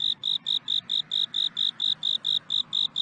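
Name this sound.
cricket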